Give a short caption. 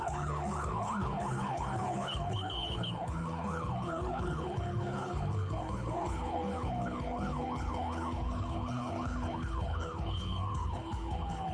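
Police motorcycle sirens.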